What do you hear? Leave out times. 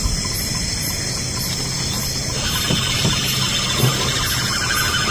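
Night insects, mostly crickets, chirping in a steady high-pitched chorus with an even, rapid pulse.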